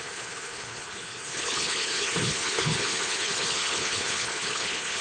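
Onion and spice base sizzling in hot oil in an aluminium pot. The sizzle grows louder about one and a half seconds in as raw chicken pieces go into the pot, with a couple of soft knocks soon after.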